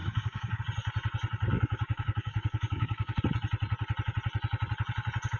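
A small engine running at a steady speed, a rapid, even putter of about a dozen beats a second.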